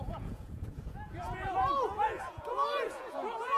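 Rugby players shouting short calls to each other around a ruck, several voices overlapping, getting busier in the second half.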